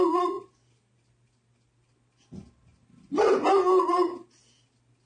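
Boxer dog barking at the mail carrier: two long, drawn-out barks of about a second each, a few seconds apart, with a short bark just before the second one.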